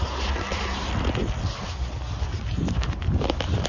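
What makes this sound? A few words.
handling noise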